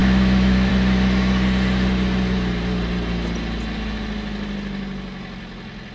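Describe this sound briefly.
Vehicle engine running steadily with road noise, heard from inside the cab.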